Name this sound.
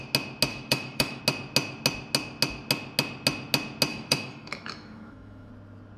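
hammer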